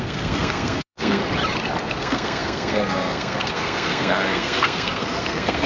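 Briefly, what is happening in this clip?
Small waves washing and splashing against the jetty's rocks, with wind buffeting the microphone.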